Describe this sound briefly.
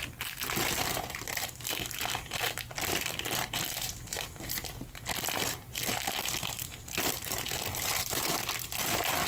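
Clear plastic bag crinkling and rustling as it is handled and pulled off an audio interface.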